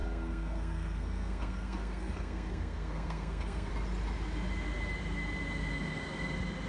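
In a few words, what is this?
electric train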